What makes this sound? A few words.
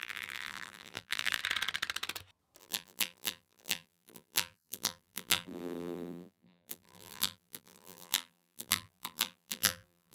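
magnetic balls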